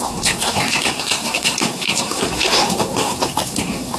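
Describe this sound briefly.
Two people eating rice and curry with their hands, chewing with mouth smacks: a dense, irregular run of small clicks with no pauses.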